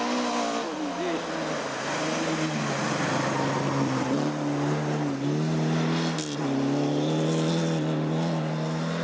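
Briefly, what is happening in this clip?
Rally car engine revving hard at full race pace, its pitch climbing and dropping again and again as it is driven through the stage.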